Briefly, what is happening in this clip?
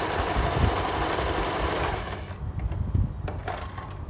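Usha Janome Prima Stitch electric sewing machine running steadily as it stitches.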